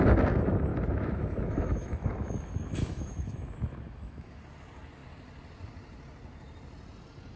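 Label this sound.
trolley bus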